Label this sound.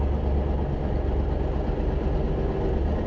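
truck engine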